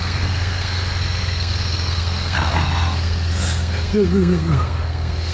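Toyota pickup truck's engine idling steadily with an even low hum, freshly started in the snow.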